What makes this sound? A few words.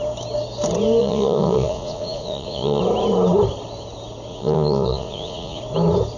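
animal call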